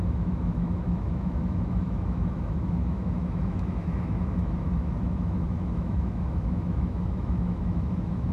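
Steady low hum of a car idling in stopped traffic, heard from inside the cabin.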